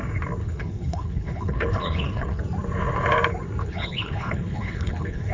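White-breasted waterhens (ruak-ruak) calling: a run of many short, repeated calls, busiest about three seconds in, over a steady low rumble.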